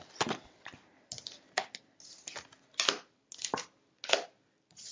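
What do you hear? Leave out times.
Tarot cards being handled: shuffled in the hands and laid down on a table, a run of short, irregular flicks, slaps and slides.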